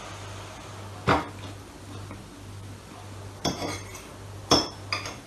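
Metal fork clinking against a plate several times, sharp clinks each with a short ring, the loudest about a second in and near four and a half seconds in. A low steady hum runs underneath.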